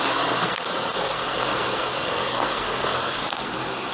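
A car's 3.7-litre V6 idling, heard from inside the cabin as a quiet steady hum, with two light clicks, one about a second in and one near the end.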